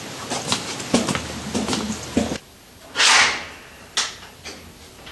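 A few light clicks and knocks, then the sound cuts to silence, and about three seconds in a sudden loud rush of noise swells and fades within about half a second.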